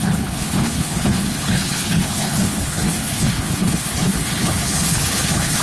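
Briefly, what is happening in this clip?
GWR King class 4-6-0 steam locomotive No. 6023 moving off slowly.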